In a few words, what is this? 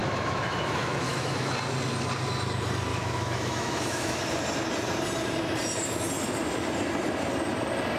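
freight train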